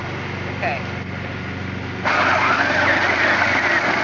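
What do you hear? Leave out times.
Small engine of a children's youth four-wheeler (ATV) idling steadily.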